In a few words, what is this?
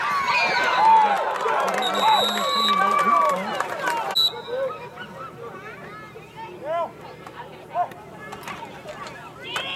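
crowd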